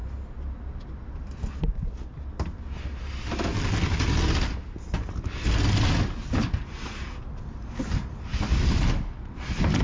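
Roll-up compartment door on a fire engine being worked and pulled shut, its slats rattling and sliding in several bursts, with a few sharp clicks.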